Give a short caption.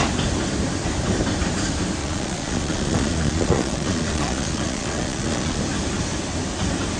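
Empty coal hopper wagons of a freight train rolling over a steel girder bridge, heard from beneath it.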